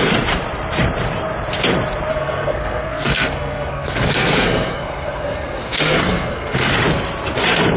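Crowbar striking and jabbing at a window security screen: a series of irregular metal blows, roughly one a second, as someone tries to break through the screen.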